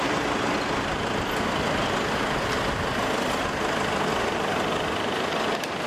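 Steady motor-vehicle noise: an engine running with a constant rumble and hiss of road or traffic noise.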